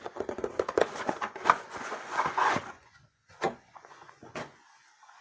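Cardboard model-kit box being opened and handled: scraping and rustling of the lid against the box for about three seconds, then two sharp knocks.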